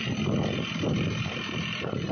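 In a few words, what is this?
tractor engine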